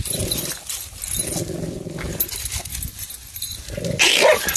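Yorkshire terrier growling in two low stretches, then one loud, sharp bark about four seconds in.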